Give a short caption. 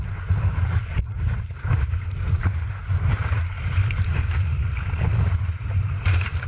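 Wind and water rushing over a surfboard-mounted action camera, heard as a steady low rumble with hiss and scattered splashes, as the board paddles and rides through white water.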